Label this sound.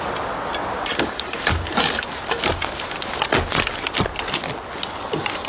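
shovel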